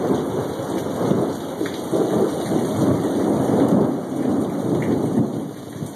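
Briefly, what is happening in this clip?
Steady rain falling during a thunderstorm.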